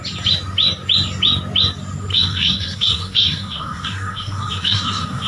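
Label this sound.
bird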